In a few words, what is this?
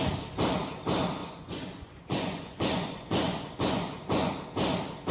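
thumping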